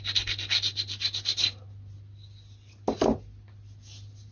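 A small brass clip rubbed back and forth against a hand-held abrasive stone to take the burrs off its back face: a quick run of short scraping strokes, about ten a second, lasting under two seconds. A single knock follows about two and a half seconds in, then a few faint scrapes.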